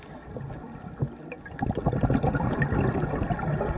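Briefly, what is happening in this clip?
Underwater sound through a dive camera's housing.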